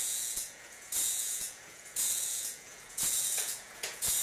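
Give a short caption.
Automatic band saw blade sharpening machine grinding the blade tooth by tooth.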